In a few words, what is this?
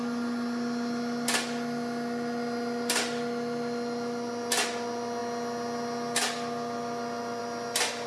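vehicle lift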